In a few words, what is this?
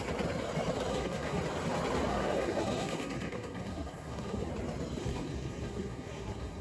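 train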